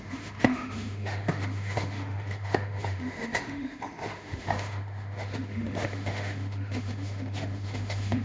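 Hands handling cardboard packaging and the boxed wireless HDMI units: scattered clicks, taps and rustles, the sharpest about half a second in, over a steady low hum that drops out now and then.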